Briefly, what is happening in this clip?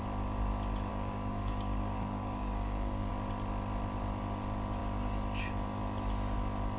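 Stepper motors on DRV8825 drivers running steadily with a whine of several fixed tones as the OnStep mount controller slews to a target.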